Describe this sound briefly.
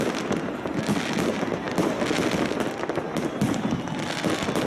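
Aerial firework shells bursting in quick succession: a dense run of overlapping bangs and crackles with no pause between them.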